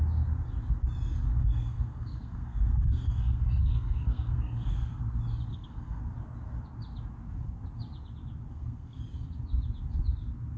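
Small birds chirping repeatedly over a low outdoor rumble, with one sharp click near the end: a putter striking a golf ball.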